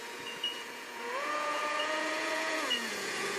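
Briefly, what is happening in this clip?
Radio-controlled speedboat's motor whining as the boat runs across the water.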